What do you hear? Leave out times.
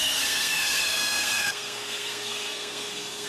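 Woodworking tool sounds: wood being handled and worked by hand.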